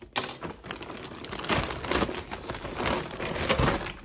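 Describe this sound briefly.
Crinkling and rustling of packaging as hands unwrap a part from its white packing sheet inside a foam-lined cardboard box.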